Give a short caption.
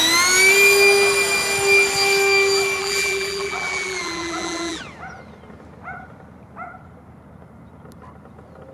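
Radio-controlled Eurofighter model jet's ducted fan whining.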